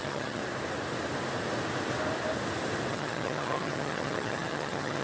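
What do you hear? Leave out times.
Flood-swollen river rushing steadily: a constant, even roar of high, fast brown water.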